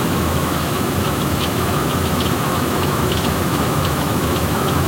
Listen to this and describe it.
Medium room with some light rain outside the window. Minimal EQ applied.